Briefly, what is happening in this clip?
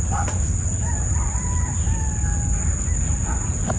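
Evening ambience: a steady high-pitched insect drone with roosters crowing and scattered bird chirps over a low rumble.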